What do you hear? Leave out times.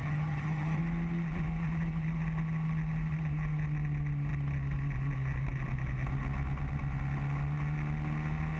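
Racing kart engine at race pace.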